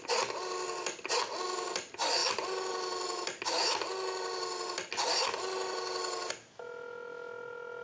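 Western Electric 500 rotary telephone dialing out, heard over the line through a test amplifier: a tone chopped up by bursts of dial-pulse clicks as the digits are dialed. About six and a half seconds in, a steady ringback tone sounds for about two seconds as the called number rings.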